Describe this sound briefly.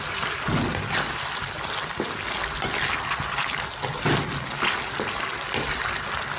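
Pork pieces frying faintly in a pan with a little liquid, a steady soft sizzle.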